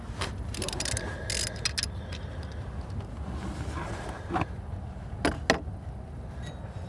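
Scattered metallic clicks and clinks of a ratchet and hand tools at the tensioner pulley bolt, with the loudest knocks a little past halfway, over a steady low background noise.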